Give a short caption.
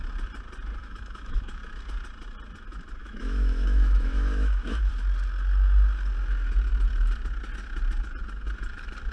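Dirt bike engine running on a trail ride.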